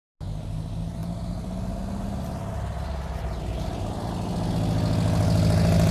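Classic Volkswagen Beetle's air-cooled flat-four engine running at a low, steady speed as the car drives slowly past close by, growing louder as it comes nearer. The sound starts abruptly about half a second in and cuts off just before the end.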